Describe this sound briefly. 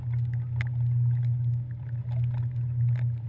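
Steady low drone of a passenger ferry's engines, carried through the deck, with irregular light ticks.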